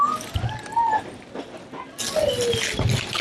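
Camera handling noise, bumps and rustling as the camera is moved, loudest near the end, with faint whistle-like tones gliding up and down in the background.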